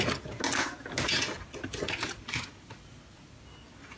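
A series of sharp clicks and light clatter from small hard objects being handled on a workbench, dying away about three seconds in.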